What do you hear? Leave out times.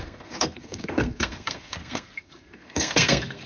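A wooden interior camper door being worked open against boxes and clutter piled in front of it.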